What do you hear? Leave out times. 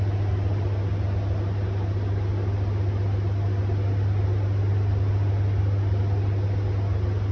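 Spray booth ventilation fans running: a steady low hum under an even rush of air.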